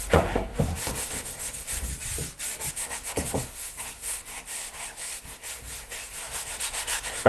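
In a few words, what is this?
wood rubbing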